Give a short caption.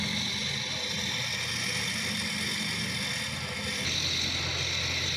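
Heavy diesel construction machinery, a slipform concrete paver and an excavator, running steadily.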